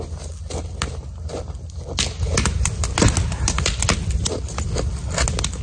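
Wood campfire crackling, with irregular sharp pops and snaps from split firewood that is not fully dry, and one heavier thump about three seconds in.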